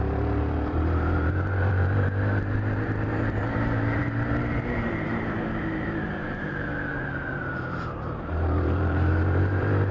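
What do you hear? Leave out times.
Honda CG 150 Fan motorcycle's single-cylinder four-stroke engine running under way, its pitch rising and falling several times as the bike accelerates and eases off.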